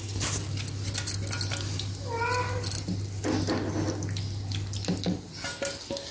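Red silicone spatula scraping cooked chicken out of a pan into a glass baking dish, with small scrapes and clicks against the pan and glass. A steady low hum runs underneath and stops about five seconds in, and a short high-pitched call sounds once about two seconds in.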